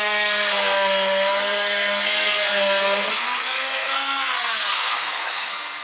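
Handheld electric saw running with a steady whine while trimming wooden flooring, its pitch rising about two and a half seconds in, then winding down and fading out near the end.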